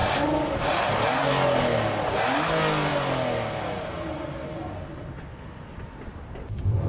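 A 2016 Nissan Murano's 3.5-litre naturally aspirated V6, heard at the exhaust tailpipe, is revved repeatedly from idle. The pitch rises and falls with each blip, eases back toward idle about five and a half seconds in, and climbs again near the end.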